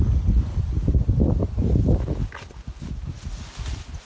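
Low rumble and soft irregular knocks of wind and handling noise on a handheld phone microphone outdoors, dying down after about two and a half seconds.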